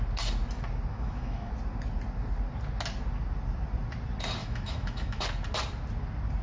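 A cordless drill being handled and positioned without running: a few sharp, irregular clicks and light knocks over a low steady rumble.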